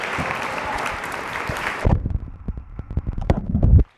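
Audience applauding; about two seconds in the applause gives way to loud low thumps and knocks, which cut off abruptly about four seconds in.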